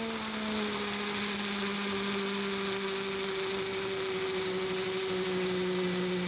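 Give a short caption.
Cordless hammer drill boring into brick with a 6 mm masonry bit.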